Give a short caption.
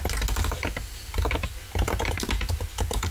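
Typing on a computer keyboard.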